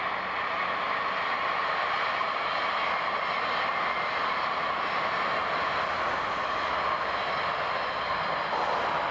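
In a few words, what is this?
train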